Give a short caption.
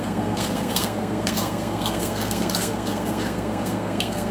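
Chips being chewed and crunched, with the crinkle of a snack bag, as two people eat as fast as they can.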